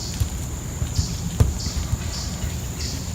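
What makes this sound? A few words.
insect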